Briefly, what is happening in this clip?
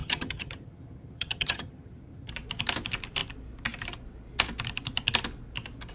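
Typing on a computer keyboard.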